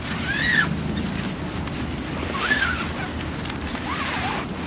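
A canvas bimini top rustles and squeaks as its frame tubes are slid through the fabric sleeves. There are three short rising-and-falling squeaks, each within a burst of fabric rustle.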